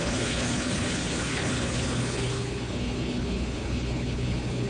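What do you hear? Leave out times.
Electric motor of a homemade belt-driven lathe running steadily with a hum while it turns a long pole.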